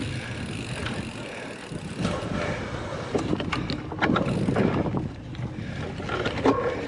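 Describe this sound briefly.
Cyclocross bike ridden fast over a bumpy grass course, heard from the bike: knobby tyres rumbling over turf and wind buffeting the microphone, with the bike rattling and knocking sharply over bumps several times.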